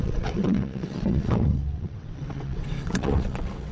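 Upholstered armchair knocking and scraping against a pickup truck's metal tailgate and bed as it is pushed in: a handful of thumps in the first second and a half, the loudest at about a second and a half, then a couple of lighter knocks.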